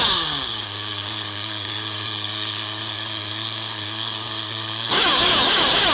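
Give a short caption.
Small two-stroke engine of a radio-controlled car being revved in quick blips that fall back in pitch.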